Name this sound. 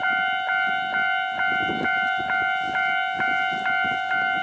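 crossing bell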